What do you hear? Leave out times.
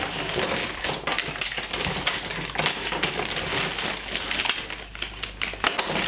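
Hard moulded plastic RC kit parts on their sprues clattering and tapping against each other and the tabletop as they are handled and laid out, a dense run of small clicks and knocks.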